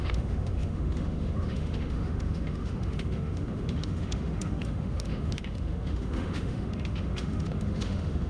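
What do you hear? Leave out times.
Stray cats chewing wet food up close: a run of small, irregular wet clicks and smacks.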